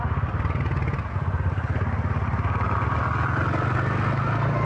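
Two-wheeler engine running steadily while riding along a road, with a rush of wind and road noise.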